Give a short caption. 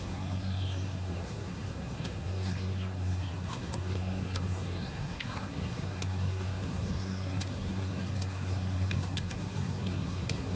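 Star fruit being sliced with a small knife and chewed, heard as scattered short crisp clicks, with birds chirping now and then and a steady low hum underneath.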